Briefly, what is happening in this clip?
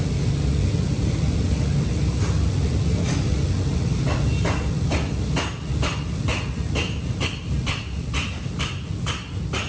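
Forge furnace running under its air blast, a loud, steady low roar.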